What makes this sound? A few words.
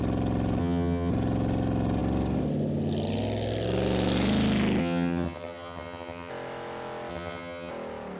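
race car engine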